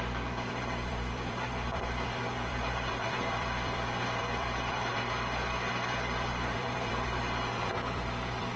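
Shortwave static from a Grunow 1191 all-wave tube radio's speaker: a steady hiss over a mains hum, with a low throb that pulses about once a second and a couple of faint clicks.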